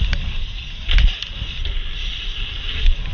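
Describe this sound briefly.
Mountain bike rolling fast down a gravel flow trail, heard from the rider's camera: steady wind and tyre rumble with a constant hissing buzz, broken by several sharp knocks as the bike hits bumps and lands jumps.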